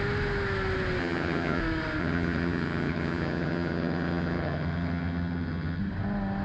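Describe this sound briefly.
2012 Kawasaki ZX-6R's inline-four engine running through an M4 Tech 1 exhaust, heard from the rider's seat on the move.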